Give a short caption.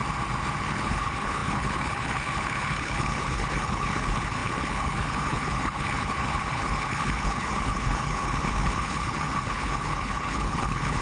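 Open-cockpit biplane's engine and propeller running steadily in level flight, with the rush of wind over the microphone.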